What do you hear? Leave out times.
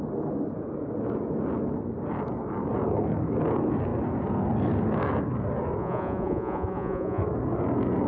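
Jet noise from an F-35 fighter's F135 turbofan flying past.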